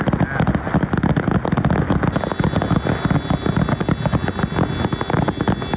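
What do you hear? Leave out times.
Aerial fireworks going off in a dense, continuous barrage of bangs and crackles.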